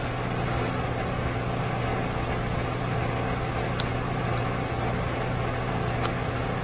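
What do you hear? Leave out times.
Steady low hum over a faint even hiss.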